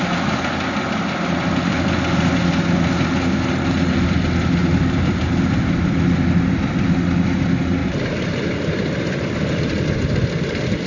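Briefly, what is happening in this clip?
Kubota DC-105X rice combine harvester running as it cuts.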